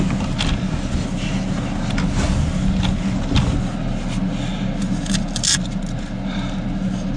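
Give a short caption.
A sleeping bag being spread out and handled: rustling and scraping of the fabric.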